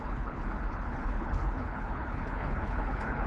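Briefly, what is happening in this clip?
Steady road and engine noise of a car driving, heard from inside the cabin.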